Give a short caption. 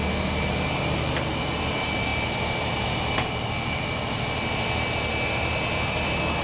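Motor yacht engine-room machinery running: a loud, steady drone with a low hum and a thin high whine over it.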